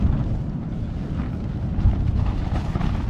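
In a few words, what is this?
wind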